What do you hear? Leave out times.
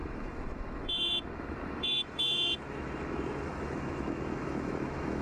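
Diesel engines of a line of farm tractors running as they drive up, growing louder as they come closer. A horn toots in short bursts several times.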